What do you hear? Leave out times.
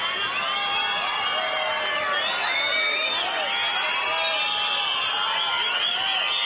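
Large stadium crowd shouting and cheering without a break, many high voices and whoops overlapping.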